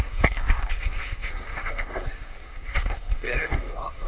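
Indistinct voices with a few scattered knocks and bumps on a boat deck.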